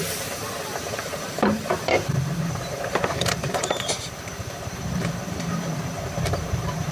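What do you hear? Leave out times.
Cooking at a stainless pot of simmering soup on a gas burner: a low steady rumble under sharp clinks and knocks as the glass lid is lifted and set back, sponge gourd slices are dropped in and a spatula stirs against the pot.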